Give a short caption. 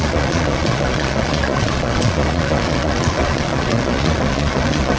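Kenmore Ultra Fabric Care top-loading washer running with a KitchenAid Dual Action Agitator fitted: a steady mechanical drone with many light, irregular clicks.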